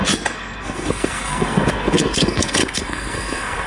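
A single sharp shot from a regulated Daystate .22 pre-charged air rifle about a quarter of a second in. Around two to three seconds in comes a quick run of metallic clicks and knocks from the rifle's sidelever being worked to chamber the next pellet.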